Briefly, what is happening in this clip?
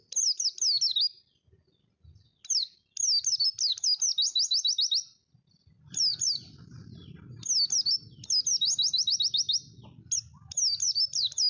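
White-eye (pleci) singing loudly.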